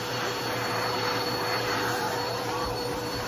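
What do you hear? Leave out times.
Vacuum cleaner running steadily with a constant motor whine while its hose nozzle is drawn over fabric sofa cushions and into the gaps between them.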